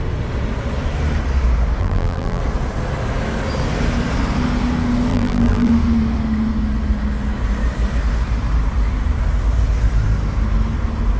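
A loud, steady low rumbling noise, with a low hum standing out for a few seconds around the middle.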